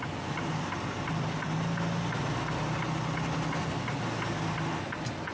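Semi-truck's diesel engine running at low speed, heard from inside the cab, with a steady light ticking about three times a second.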